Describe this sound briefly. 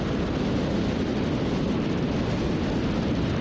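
Steady rush of wind on a wing-mounted camera together with the running Cessna 152's four-cylinder Lycoming engine.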